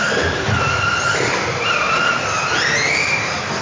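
Several electric RC off-road buggies racing together, their motors whining in overlapping pitches that rise and fall as they accelerate and slow through the corners.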